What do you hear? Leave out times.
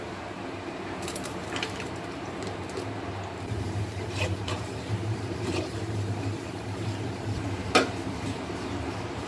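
Steel kitchenware clinking and knocking: a mixer-grinder jar, its lid and a strainer being handled while ground coconut paste is strained for coconut milk.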